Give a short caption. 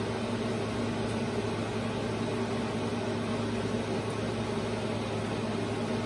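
Steady background hum and hiss from a running room appliance, with no knocks or handling sounds.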